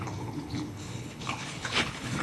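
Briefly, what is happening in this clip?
American bully dogs panting as they lie chewing on toys.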